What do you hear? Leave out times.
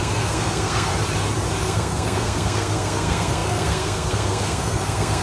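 Steady hum and hiss of a paint spray booth: fans running while a compressed-air spray gun sprays a gloss coat of white paint onto a motorbike body panel. The low hum and the hiss stay even throughout.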